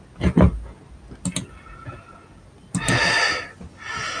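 A few sharp clicks, with a quick pair about one and a half seconds in, then two breaths close to the microphone about three and four seconds in.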